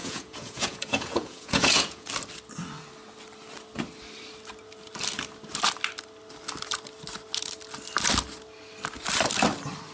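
Chrome hi-hat stand and other metal drum hardware clanking and rustling as they are packed into a soft case: irregular clicks and knocks, with sharper clanks about one and a half seconds in and twice near the end.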